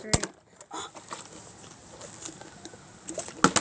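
A partly filled plastic water bottle knocking down onto wooden porch boards during bottle flipping: one sharp thud about a third of a second in, and a few more knocks near the end.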